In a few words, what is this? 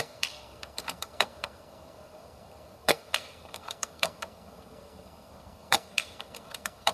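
airsoft rifle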